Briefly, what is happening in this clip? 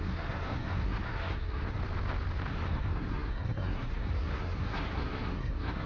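Wind buffeting the microphone of a motorcycle moving at highway speed, a loud, steady rumble with the bike's running noise mixed in.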